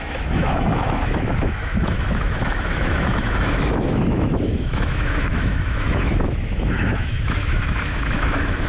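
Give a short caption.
Wind buffeting the microphone and tyre rumble from a mountain bike descending a dirt trail.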